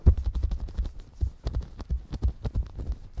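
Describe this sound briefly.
Plastic-gloved hand rubbing cream over a small squeezable brain model close to the microphone, giving dense, irregular dull thumps and rubbing strokes.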